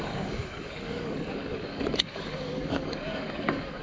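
Mountain bike rolling along a dirt trail, with wind rushing over the camera microphone. Two sharp knocks from the bike going over bumps, one about halfway through and one near the end.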